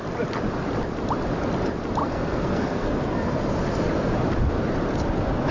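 Steady rushing of a fast-flowing river, a constant even wash of water noise.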